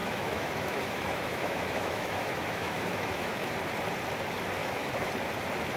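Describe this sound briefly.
Steady rain falling: a dense, even hiss with no single drops or other events standing out.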